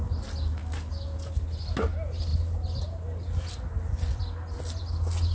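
Hollow concrete block knocked down onto a stack of blocks: one sharp clack about one and a half seconds in. Birds chirp faintly throughout, over a low steady rumble.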